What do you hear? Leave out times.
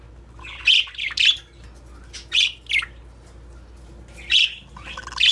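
Budgerigars chirping.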